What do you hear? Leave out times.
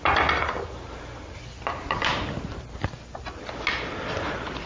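Wooden workpieces being handled and fitted by hand.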